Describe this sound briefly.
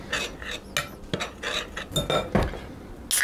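Metal wire whisk stirring dry flour and spices in a glass bowl, its wires clicking and tapping irregularly against the glass.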